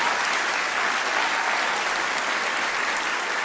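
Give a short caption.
Audience applauding steadily, right after the big band's closing brass chord.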